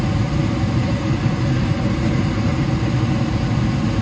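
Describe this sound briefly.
Steady whirring hum of a kitchen appliance's fan motor, running evenly with no change.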